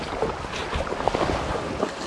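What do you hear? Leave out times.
River water running.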